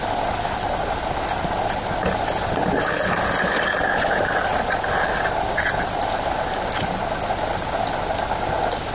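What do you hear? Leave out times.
Underwater ambience through a camera housing: a faint steady hiss full of fine crackling clicks.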